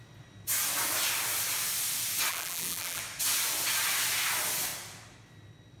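A loud, steady hiss in two long bursts, as from a jet of air or spray. It breaks off briefly just before the middle, then resumes and fades away.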